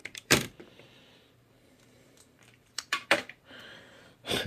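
Clicks and knocks from handling a power cable plug at a TV's power supply board. A short, loud burst of noise comes about half a second in, a cluster of clicks around three seconds, and another short burst near the end.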